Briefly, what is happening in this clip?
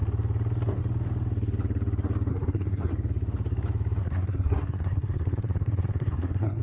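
Honda FourTrax 250 ATV's single-cylinder four-stroke engine running at low speed as it crawls over rough, brushy ground, with a few sharp knocks and scrapes.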